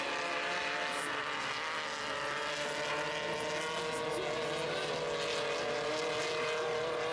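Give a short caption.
Engines of off-road race vehicles running on the dirt course, several at once, their pitch rising and falling as they accelerate and back off.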